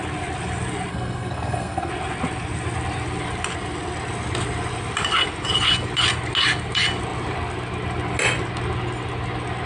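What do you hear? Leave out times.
Miniature metal spatula clinking and scraping against a small stainless-steel pan while stirring sautéed squash and string beans. Sharp clinks come scattered through.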